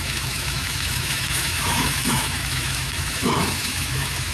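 Frozen broccoli and cauliflower sizzling in a pan of butter, oil and garlic as they sauté, a steady frying hiss. Two short, faint pitched sounds come about two and three and a half seconds in.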